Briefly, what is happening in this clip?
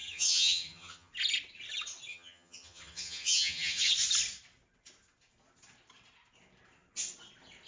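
Budgerigars chattering in clusters of short, high chirps and squawks.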